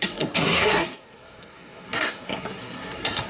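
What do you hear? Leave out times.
Power ratchet running out the 13 mm bolts that hold the pump of a 6T45E transmission. It comes in about ten short whirring bursts, each rising and falling in pitch.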